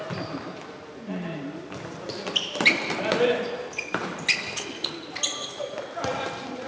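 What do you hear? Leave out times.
Futsal ball being kicked and bouncing on the hard floor of a large sports hall, the sharp knocks ringing through the hall amid players' shouts and calls.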